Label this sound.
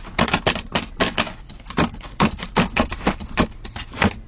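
silicone mould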